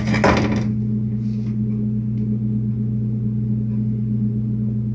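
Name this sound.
spatula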